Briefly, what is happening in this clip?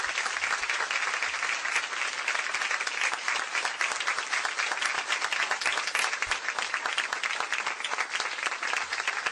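Audience breaking into loud, steady applause, a dense clatter of many hands clapping that starts suddenly and keeps up without a break.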